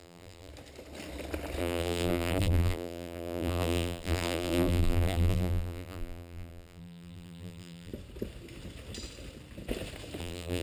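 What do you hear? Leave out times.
Mountain bike ridden over a leaf-covered dirt trail, heard close from a camera on the rider: tyre noise and the rattle of the bike over bumps.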